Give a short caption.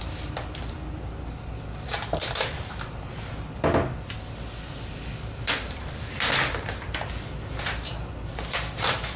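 Handling noise from a MacBook Pro laptop being turned over and set down on a wooden desk: a few scattered light knocks and taps.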